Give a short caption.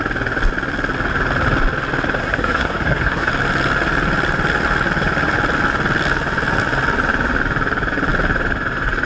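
Helicopter's turbine and rotor running steadily at close range: a constant high whine over a low rotor rumble.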